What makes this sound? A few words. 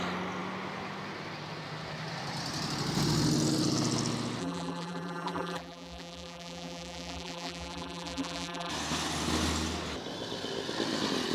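passing vehicles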